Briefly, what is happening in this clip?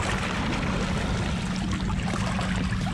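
Wind rumbling on the microphone, with small waves lapping against rocks along the shore.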